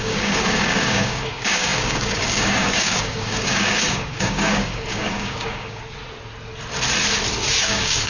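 A sheet of riveted chainmail being handled, its small metal rings jingling and clinking against each other in a series of bursts. There is a quieter lull a little past halfway, then more clinking that stops just before the end.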